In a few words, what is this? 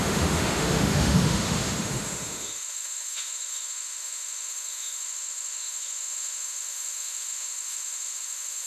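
insects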